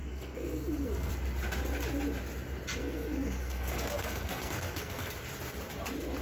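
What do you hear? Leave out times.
Domestic pigeons cooing, low warbling coos repeating one after another, with a few short sharp clicks among them.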